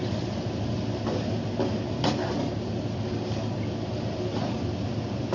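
A wooden spatula stirring and tossing chunks of beef and potato in curry paste in a wok, with several sharp scrapes and knocks against the pan over a steady frying hiss.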